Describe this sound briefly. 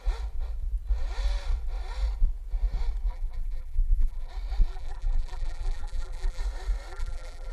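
Electric drive of an RC snowmobile whining in about five throttle bursts, its pitch swooping up and down.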